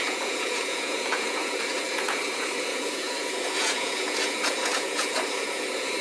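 Small cut steel blocks being set on end along a steel bar on a metal bench: a few faint, scattered metal clicks and taps over a low steady hiss.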